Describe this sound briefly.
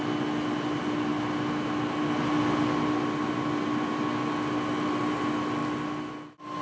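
CCI (Citron) surface grinder's spindle motor running, a steady hum with a high whine, driving its 12-inch grinding wheel at 1720 rpm.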